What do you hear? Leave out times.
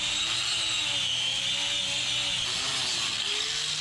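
Corded angle grinder with a wire wheel running against the sheet-metal seam of a car's inner fender and frame rail, stripping factory seam filler back to bare metal around a crack.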